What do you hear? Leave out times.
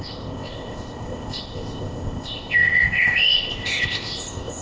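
Birds calling.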